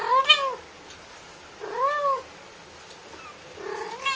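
Domestic cat meowing three times, about two seconds apart, each meow rising and then falling in pitch.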